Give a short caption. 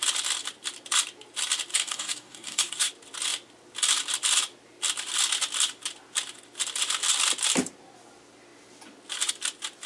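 QiYi Valk 3 speedcube being turned fast in a timed solve: runs of quick plastic clicks and clacks from the layer turns, broken by short pauses.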